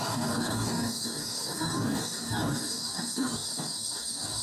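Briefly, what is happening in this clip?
Hi-Cook butane canister torch burning with a steady hiss while its flame heats a thin aluminium refrigerator evaporator, ready for brazing a leak with aluminium filler wire.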